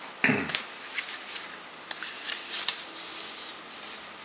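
Rustling and light plastic clicks of a CD package being handled and opened by hand, with a short low thump about half a second in.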